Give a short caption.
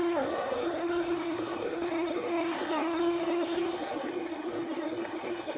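Airbus Beluga's twin turbofan engines running with a steady whine.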